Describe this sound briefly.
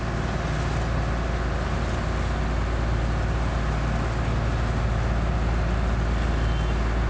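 Boat engine running steadily with a low drone and even hum.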